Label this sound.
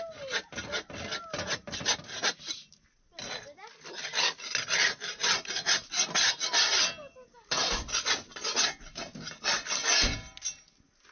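spatula scraping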